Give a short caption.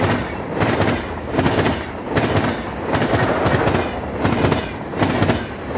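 SBB IC 2000 double-deck train hauled by two Re 460 locomotives passing at speed.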